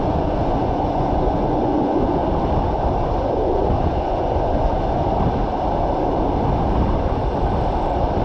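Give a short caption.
A passenger train coach rolling along the line, heard from its window: a steady rumble of wheels on the track.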